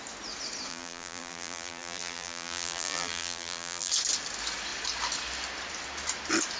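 A few short, scratchy clicks and taps from a squirrel's claws on bark as it scrambles up the tree, over a quiet outdoor background: one about two and a half seconds in, a quick cluster a second later and one more near the end.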